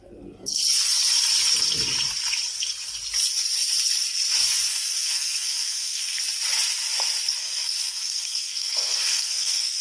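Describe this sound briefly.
Minced meat sizzling loudly in hot oil in a metal karahi.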